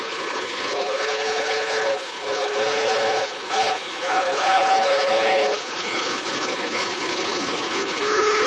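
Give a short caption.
Steam whistle of the Willamette geared steam locomotive sounding a chord of several tones.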